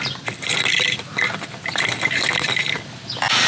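Irregular plastic clicks and rattling from a homemade PVC reel for electric fence rope being turned and handled, with a short run of faster clicking about half a second in. A steady hiss comes in near the end.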